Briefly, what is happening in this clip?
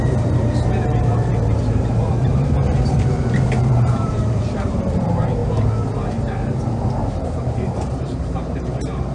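Volvo B9TL double-decker bus's 9-litre six-cylinder engine and driveline from inside the saloon, pulling hard under heavy acceleration.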